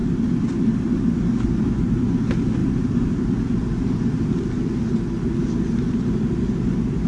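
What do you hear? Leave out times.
Propane burner under a cast iron wok running at full heat, a steady low rushing rumble.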